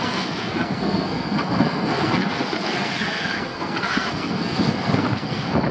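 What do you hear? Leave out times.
Airflow rushing over the microphone of a paraglider pilot's camera in flight: a loud, fluctuating wind noise.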